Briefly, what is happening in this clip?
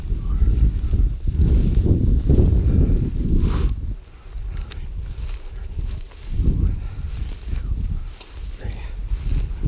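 Footsteps through tall dry grass and snow as a person paces off a distance, the grass swishing against the legs, under heavy wind rumble on the microphone.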